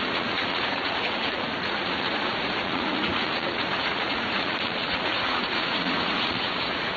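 Steady hiss of a dog-drawn rig rolling over a wet, leaf-covered trail behind a running team of sled dogs, with a sharp click about half a second in.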